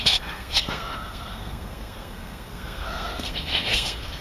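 A person sniffing and breathing close to the microphone: a few short breathy puffs, one soon after the start and a cluster near the end.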